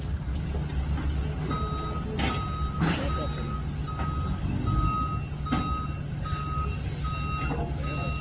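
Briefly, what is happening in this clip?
Diesel engines of a garbage truck and a wheel loader running.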